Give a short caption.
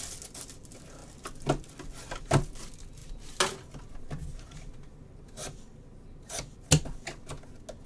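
Sealed trading-card boxes and their plastic wrap being handled on a tabletop: irregular knocks and clicks as the boxes are set down and stacked, with brief rustles and tearing as one is opened.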